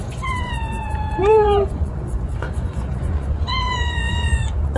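Black-and-white long-haired kitten meowing: two long, high-pitched meows about three seconds apart, each sliding slightly down in pitch. A louder, lower cry overlaps the end of the first.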